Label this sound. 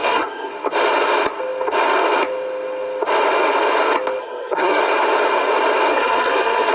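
static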